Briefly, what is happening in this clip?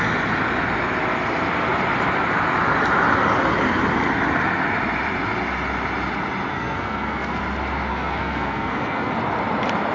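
Road traffic: cars passing one after another, their tyre and engine noise swelling and fading several times, with a low engine hum at times.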